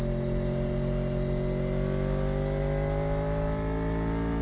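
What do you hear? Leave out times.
Honda VFR750 (RC36) 750 cc V4 engine heard from on board while riding. The note climbs and falls with the throttle and jumps at several gear changes.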